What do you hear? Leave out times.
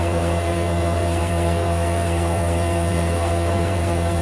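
Steady drone of a helicopter's engine and rotor heard from inside the aircraft: a constant low hum with several fixed tones over an even hiss, unchanging throughout.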